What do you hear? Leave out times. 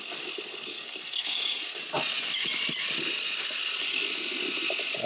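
Battery-powered toy train engines whirring as they drive along wooden track, with scattered clicks and knocks from wheels and parts. The sound changes abruptly several times, as one short take cuts to the next.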